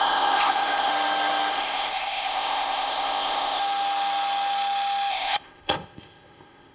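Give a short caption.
Milling machine with an end mill cutting along a metal bar held in the vise.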